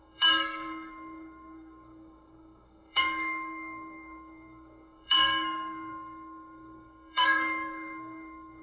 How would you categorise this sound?
Sound effects > Objects / House appliances